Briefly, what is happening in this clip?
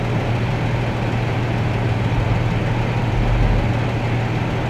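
Police vehicles idling at a street scene: a steady low engine hum under a constant background noise, with faint voices.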